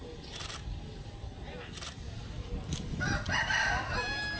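A rooster crowing once, a drawn-out call starting about three seconds in, preceded by a few short sharp clicks over a steady low background rumble.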